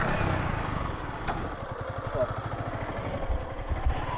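Motorcycle engine idling with a steady low pulse.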